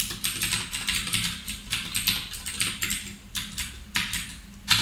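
Computer keyboard keys being pressed in a steady, slightly irregular run of sharp clicks, about three a second.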